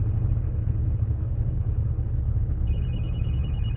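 A steady low rumble, and from about three seconds in a telephone ringing with a fast, trilling two-tone ring, just before the call is answered.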